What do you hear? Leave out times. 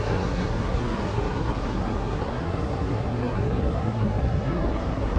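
Steady city street background noise: a continuous low rumble and hiss, typical of traffic on a busy street, with no single sound standing out.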